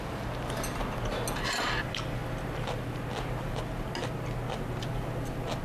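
Steel chopsticks clicking and tapping against side-dish plates in a series of light, irregular clicks, with a brief scrape about one and a half seconds in. A short breathy exhale after a shot of soju opens it, and a steady low hum runs underneath.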